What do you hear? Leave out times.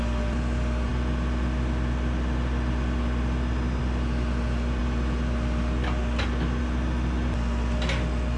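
Backhoe engine running at a steady, unchanging speed, with a few short metallic clinks and knocks over it.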